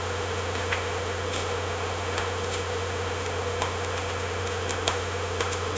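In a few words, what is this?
package handling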